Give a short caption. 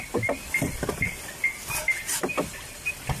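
Irregular rustling, patter and handling noises as a person moves about a leaf shelter, working with bedding and bread dough.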